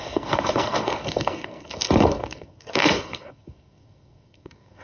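A hand rummaging in a fabric toiletry bag among small plastic bottles and tubes: rustling and crinkling, with two louder crinkles or knocks about two seconds in.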